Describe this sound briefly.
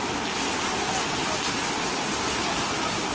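Steady rushing of a small waterfall and cascading creek water, an even wash of noise.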